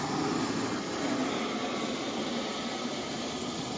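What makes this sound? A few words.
truck engine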